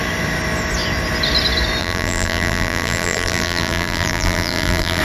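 Outdoor garden ambience: small birds chirping several times in short high notes over a steady low hum and rumble.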